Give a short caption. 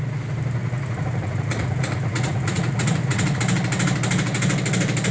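Sharp automatic top-load washing machine spinning empty on spin-dry.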